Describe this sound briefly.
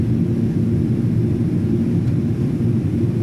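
Steady drone of a Boeing 777-200ER heard inside the cabin in flight: engine and airflow noise, deep and even, unchanging throughout.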